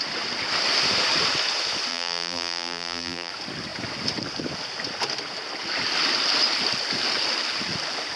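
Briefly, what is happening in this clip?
Water rushing and splashing along the hull of a boat moving through choppy sea, with wind buffeting the microphone.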